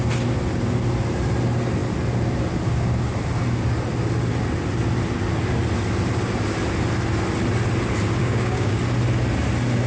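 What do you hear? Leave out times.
Steady low mechanical hum with a broad hiss, the background noise of running workshop machinery.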